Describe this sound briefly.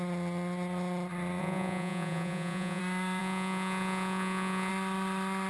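The small engine of a 40-size R/C trainer plane running at high speed, its pitch creeping slightly higher.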